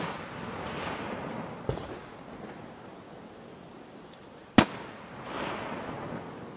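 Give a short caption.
Aerial firework shells bursting.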